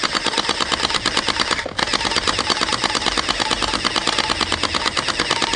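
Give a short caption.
Toy Thompson-style machine gun with a drum magazine firing on full auto.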